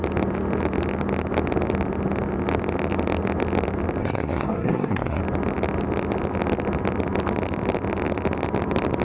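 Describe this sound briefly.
Off-road vehicle's engine running at a steady cruising speed while driving on a gravel road, with a constant low hum and a dense noise of tyres and wind over it.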